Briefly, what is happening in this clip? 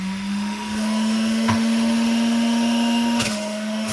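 Electric centrifugal juicer's motor running with a steady whine as apple pieces are fed through its chute.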